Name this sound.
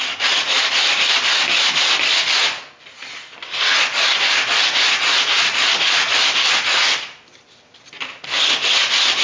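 sanding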